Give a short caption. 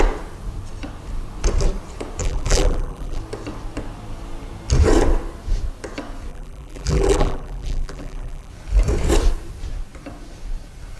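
Plow plane with a 3 mm blade cutting a groove along the edge of a wooden board.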